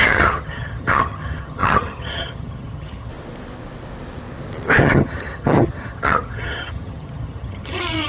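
A man's forceful exhales and short strained grunts as he pushes out heavy seated dumbbell shoulder-press reps, one every second or so with a pause in the middle, and a longer wavering strained groan near the end as he grinds out the last rep.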